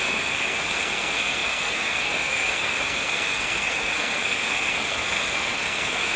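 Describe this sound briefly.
Steady rush of a waterfall pouring into whitewater.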